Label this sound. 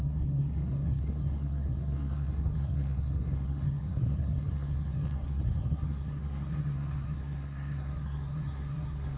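car engine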